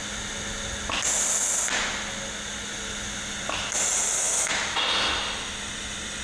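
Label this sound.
TIG welding arc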